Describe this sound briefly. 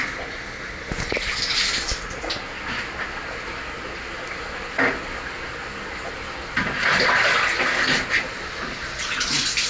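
Water splashing and dripping lightly in a shallow guppy pond, in irregular short bursts.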